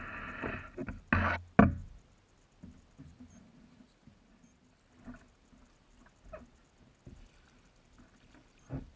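Fishing reel whirring as line is cranked in, then two sharp knocks about a second and a half and one and a half seconds in. After that, only faint scattered ticks and taps.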